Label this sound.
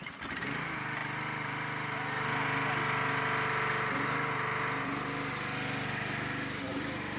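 pressure washer engine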